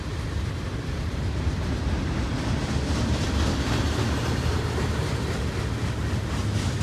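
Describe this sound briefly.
Freight cars of a long mixed manifest train rolling past.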